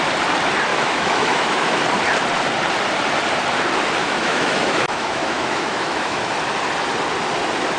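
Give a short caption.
Mountain stream rushing over boulders in small rapids: a steady, loud rush of white water.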